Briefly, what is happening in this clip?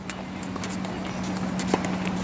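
Soccer ball being juggled on a hard court: irregular soft taps of the ball on feet and knees and shoes scuffing the surface.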